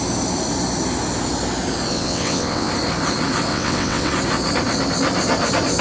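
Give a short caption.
Handheld gas torch flame hissing steadily as it is passed over wet acrylic pour paint to draw up cells and the gold layer beneath.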